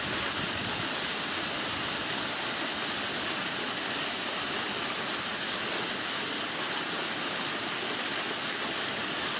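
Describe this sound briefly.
Water rushing and splashing as it pours over a rock ledge in a small stream cascade, a steady close-up rush.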